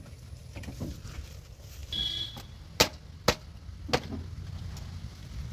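A brief squeak, then three sharp knocks as a man climbs onto a JCB 3DX backhoe loader and handles its cab, over a low steady rumble.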